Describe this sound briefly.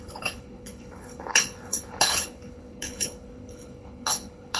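A metal fork clinking and scraping against a glass bowl as noodles are pulled out of it into a bowl of soup: about a dozen short, sharp clinks at uneven intervals.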